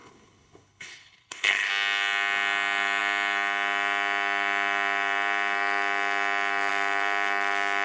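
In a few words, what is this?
TIG welder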